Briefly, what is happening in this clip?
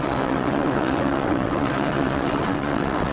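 A Scherzer rolling lift railroad bascule bridge lowering its steel span, running with a steady metallic rumble as the span rolls down on its track.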